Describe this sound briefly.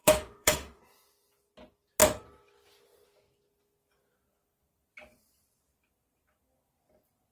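Hammer blows on a centre punch against the steel can of an ABS pump motor, each strike ringing like metal. There are single taps and two runs of four quick blows.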